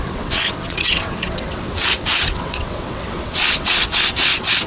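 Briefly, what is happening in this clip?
Tamiya aerosol spray paint can hissing in short bursts as it lays a coat of gunmetal paint on a plastic model. There are a few separate puffs.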